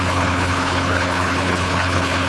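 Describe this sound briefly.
Petrol-engined inflator fan running steadily at one constant speed, blowing air into a hot-air airship envelope during cold inflation.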